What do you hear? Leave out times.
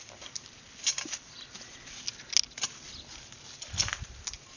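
Metal hoe blade scraping and chopping through muddy garden soil in short, irregular strokes.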